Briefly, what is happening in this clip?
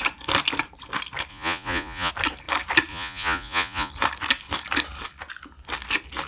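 Close-miked chewing.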